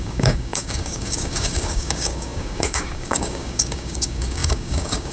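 Plywood parts of a wooden marble-run model kit being handled and fitted together: a few sharp wooden clicks, the loudest about half a second in and near three seconds, among lighter tapping and rubbing.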